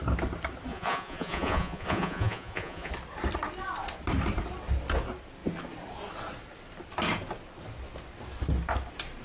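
Knocks and clicks of a portable radio's case being handled and shifted about on a bench, with about eight sharp knocks spread through over a faint low hum.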